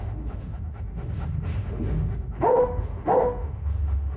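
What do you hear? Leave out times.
A dog barking, about ten short barks, singly and in quick runs of two to four.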